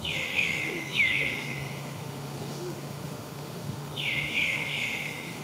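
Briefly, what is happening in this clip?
A bird chirping: short calls that each fall in pitch, repeated in quick clusters of two or three.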